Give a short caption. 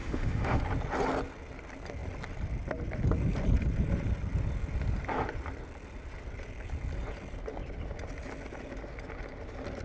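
2019 Marin Bobcat Trail 5 hardtail mountain bike riding down a dirt trail covered in dry leaves.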